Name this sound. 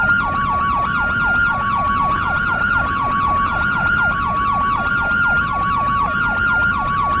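ambulance siren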